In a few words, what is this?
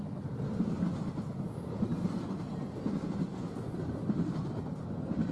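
freight train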